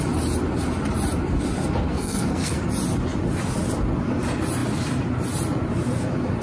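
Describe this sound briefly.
Grooming brush stroking a horse's coat.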